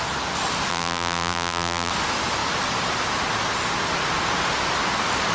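Steady outdoor background hiss, even and unbroken, with no distinct sounds standing out.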